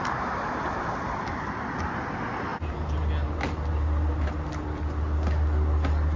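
Sharp knocks of feet landing and pushing off concrete and brick walls during parkour jumps, over steady traffic noise that becomes a low steady hum about two and a half seconds in.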